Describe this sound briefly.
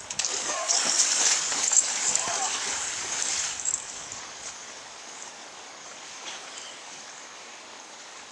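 Fast river current rushing steadily.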